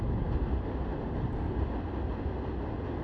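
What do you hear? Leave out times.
A steady low rumble of a heavy vehicle crossing a bridge, unbroken throughout.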